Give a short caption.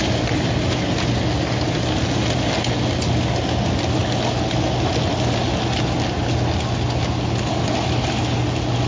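HO scale model freight train running past on the layout: metal-wheeled cars rolling over the track with a steady rumble and a scatter of small clicks, over a constant low hum.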